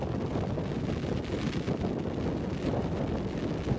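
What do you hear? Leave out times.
Strong wind buffeting the microphone, a steady noise heaviest in the low end.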